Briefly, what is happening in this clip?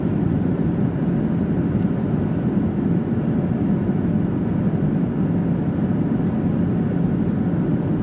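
Steady cabin noise of a Boeing 737-800 in flight, heard from inside the cabin: the even, low roar of its CFM56-7B engines and the airflow past the fuselage, with no change in level.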